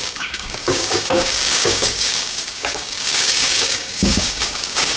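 Clear plastic packaging bag crinkling and rustling as it is pulled off a new cordless hedge trimmer, with a few sharp knocks and a dull thump just after four seconds in.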